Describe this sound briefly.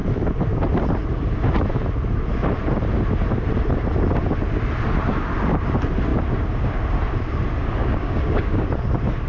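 Steady wind rushing and buffeting on the microphone of a bike-mounted camera while riding fast on a paved road, with a heavy low rumble.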